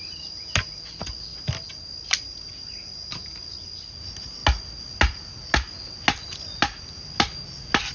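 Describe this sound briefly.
Large knife chopping wood.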